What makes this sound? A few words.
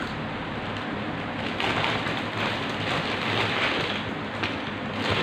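plastic bag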